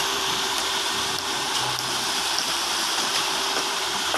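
Concrete mixer truck running as wet concrete pours down its discharge chute: a steady rushing, sliding noise over the truck's steady engine hum.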